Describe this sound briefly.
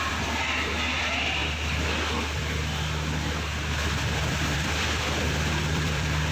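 Pig barn sound: a steady low mechanical hum and hiss.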